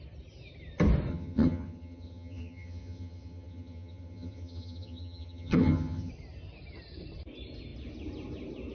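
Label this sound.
cornhole bag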